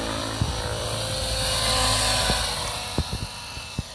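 Electric RC scale helicopter (Hughes 500E on Mikado Logo 690 SX mechanics) in flight: a steady whine from the motor and rotor with blade hiss. It swells to its loudest about halfway through and then fades as the helicopter draws away.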